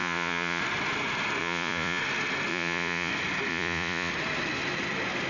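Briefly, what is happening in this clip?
Model train running along the layout track: a steady rolling whirr that holds at one level throughout.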